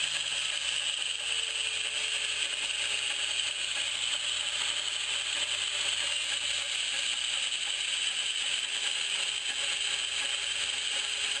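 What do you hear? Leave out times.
Angle grinder with a cutoff wheel, mounted on a lathe, running and cutting into a splined steel shaft turning in the lathe.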